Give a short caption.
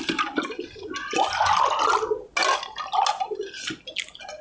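A spoon ladling a white drink from a steel pot into a glass: splashing and dripping liquid with sharp clinks of the spoon against metal and glass.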